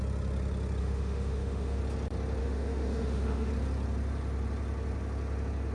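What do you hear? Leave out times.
Swaraj 963 FE tractor's diesel engine running steadily while it powers a backhoe attachment digging soil and dumping it into a trolley; the engine note shifts abruptly a few times.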